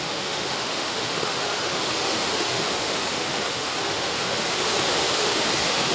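Steady rustle of leaves and branches in strong wind, an even hiss with no distinct events.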